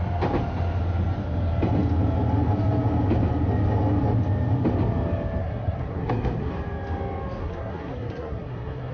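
Onboard running sound of a JR East E217-series electric train: a steady low rumble with wheels clicking over rail joints. From about five and a half seconds in, the traction motor whine falls steadily in pitch and the sound eases as the train slows.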